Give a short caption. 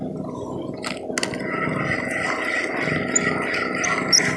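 Spinning reel being cranked to retrieve line.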